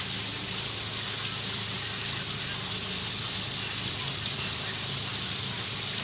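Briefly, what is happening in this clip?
Small waterfall splashing steadily into a koi pond, with a low steady hum underneath.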